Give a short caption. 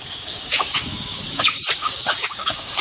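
An animal squealing and squeaking in a quick run of short, high-pitched calls.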